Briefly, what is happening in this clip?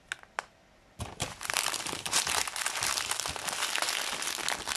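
Clear plastic packaging bags crinkling as they are handled. A few scattered crackles come first.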